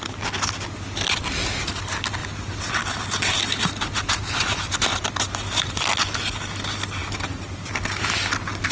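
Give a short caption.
Folded paper origami units rustling and crinkling faintly in the hands as they are fitted together, in short intermittent bursts with a few sharp clicks.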